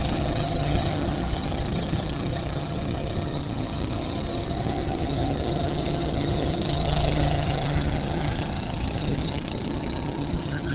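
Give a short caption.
Go-kart engines running as the karts lap the track, the engine note rising and falling slowly with the throttle.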